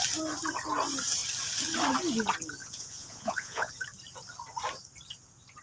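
A hand stirring and sloshing a thin goat-feed mash of rice starch water and bran in a large metal basin, with small splashes and drips, quieter near the end.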